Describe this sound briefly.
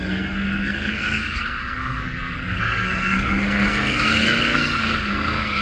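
Car doing burnouts and donuts.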